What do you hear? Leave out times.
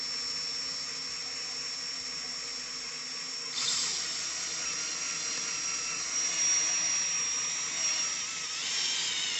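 Ryobi 18V cordless drill running under load, drilling pilot holes through the vehicle floor.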